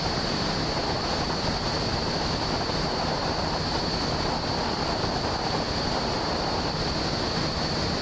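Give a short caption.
Steady in-flight noise of a Husky A-1C light aircraft in cruise: engine drone under the rush of wind over the camera microphone, with a thin high whine held throughout.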